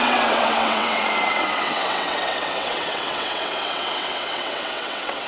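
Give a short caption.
Align T-Rex 600 electric RC helicopter spooling down on the ground: the whine of the electric motor and drive gears falls steadily in pitch and fades as the rotor slows.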